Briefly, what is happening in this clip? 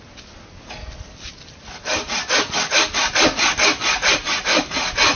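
Hand saw cutting wood in quick back-and-forth strokes, in four bouts with short pauses between them. A few sharp knocks fall in the pauses.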